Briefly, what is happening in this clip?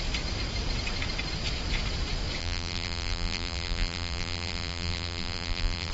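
Mule walking on a dirt trail: faint, soft, irregular pats and ticks of hooves and tack over a low steady rumble.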